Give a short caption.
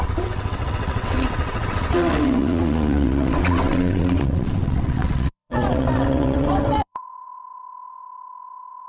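Motorcycle riding noise, a low engine and wind rumble.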